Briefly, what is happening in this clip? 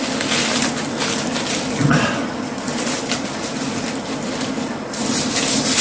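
Aluminium foil crinkling and rustling as a crumpled sheet is picked at and pulled apart by hand.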